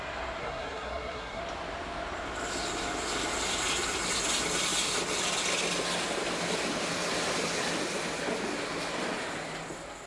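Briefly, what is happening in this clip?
Hamburg Hochbahn DT 2 U-Bahn train pulling away and running over curved track.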